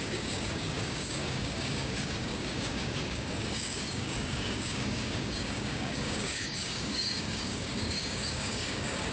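Freight cars of a mixed freight train rolling steadily past, their wheels clattering on the rails, with a thin high-pitched wheel squeal coming and going.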